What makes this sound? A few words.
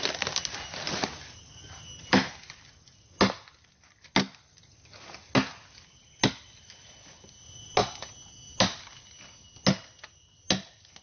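machete and saw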